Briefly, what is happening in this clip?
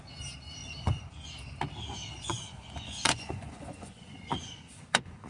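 Honda Element's plastic dashboard trim panel being pried off its retaining clips with a flat-blade screwdriver: about five sharp clicks and snaps, with squeaky plastic creaks in between, as the clips let go.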